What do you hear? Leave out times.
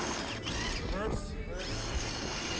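RC crawler's brushless motor whining under throttle, its tires spinning and scrabbling on loose rock and dirt. The high motor whine comes and goes as the throttle changes.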